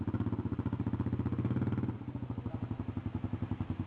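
ATV engine running at high revs, then dropping to lower revs about two seconds in, with an even, pulsing beat.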